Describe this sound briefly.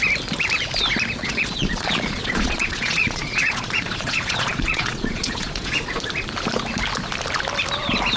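Young white ducklings peeping over and over in short, high, falling calls while dabbling their bills through shallow muddy water, with many small wet clicks and smacks.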